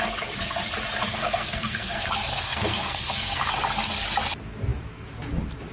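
Kitchen tap running onto cooked noodles in a steel pot, water splashing as hands rinse the noodles. The water sound cuts off suddenly about four and a half seconds in, followed by a few soft knocks.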